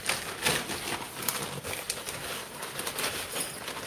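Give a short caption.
A plastic bag of potting soil crinkling and rustling in the hands, in short irregular crackles, as soil is poured from it into a small pot.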